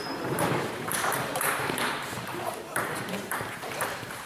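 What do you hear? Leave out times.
Table tennis rally: the celluloid ball clicks sharply and repeatedly off the paddles and the table.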